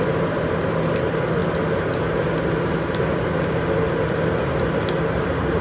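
A steady low hum with a scattering of light, irregular clicks over it.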